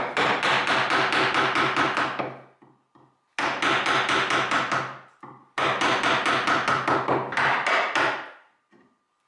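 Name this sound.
wood rasp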